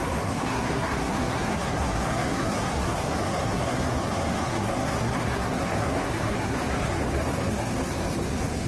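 Waterfall and rapids pouring over rock, a steady rush of water that cuts off suddenly near the end.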